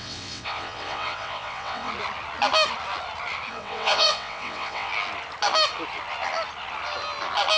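A flock of greater flamingos calling: a steady chatter of many birds, with four loud honks standing out over it at intervals of about a second and a half from a couple of seconds in.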